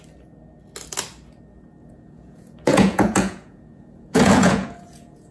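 A container of chili seasoning being shaken over a pot, with short rattles: a few small clicks, then two louder bursts of shaking about two and a half and four and a half seconds in.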